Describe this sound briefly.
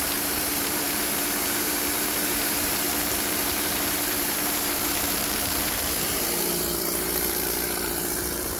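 John Deere 4039T four-cylinder turbo diesel driving a 50 kW Kohler generator, running steadily under electrical load.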